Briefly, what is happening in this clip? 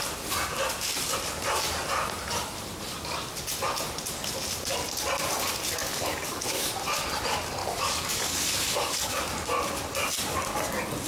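Two dogs play-fighting, with short, irregular dog vocalizations mixed with scuffling and clicking of paws and bodies on a stone floor.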